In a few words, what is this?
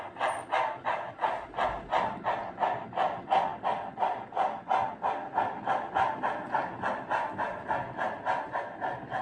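steam locomotive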